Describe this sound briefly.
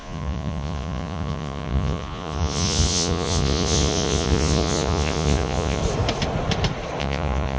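Miniature railway train running on the track: a steady rumble with a quick run of clicking from the wheels over the rail joints.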